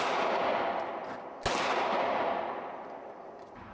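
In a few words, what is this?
gunshot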